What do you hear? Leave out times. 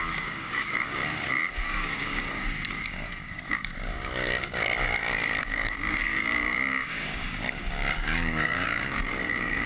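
250-class motocross bike engine under race load, its revs rising and falling over and over as the rider accelerates, shifts and backs off over the track.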